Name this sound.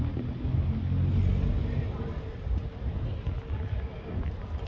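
road traffic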